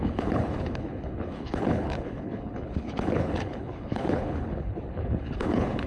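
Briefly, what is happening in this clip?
Fireworks going off.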